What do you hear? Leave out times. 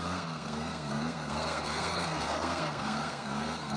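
ATV engine revving up and down over and over as the quad spins a donut on a dirt trail.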